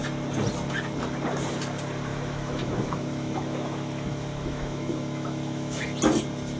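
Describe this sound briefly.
Boat engine running with a steady hum, under scattered knocks and clattering of gear and handling at the rail as a big dentex is brought aboard.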